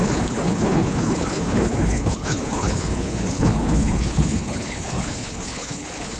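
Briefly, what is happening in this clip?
Heavy rain pouring onto concrete ground.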